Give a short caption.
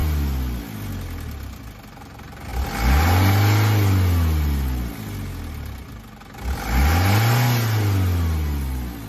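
Mitsubishi Canter's 4D33 four-cylinder diesel engine idling.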